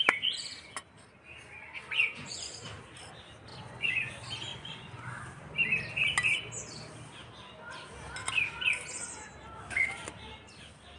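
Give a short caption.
Small birds chirping in short, repeated notes, on and off, with a faint low hum underneath.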